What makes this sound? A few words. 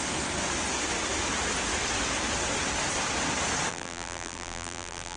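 rain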